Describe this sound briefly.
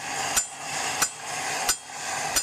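Hand hammer striking hot steel on a railroad-rail anvil during a forge-welding attempt on folded mild steel with a high-carbon steel shim: a few scattered blows.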